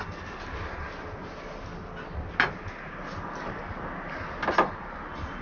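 Two short knocks about two seconds apart, from a plate being set down and a knife picked up at a wooden counter, over a steady faint hiss.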